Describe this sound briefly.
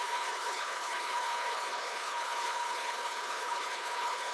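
Handheld hair dryer switched on.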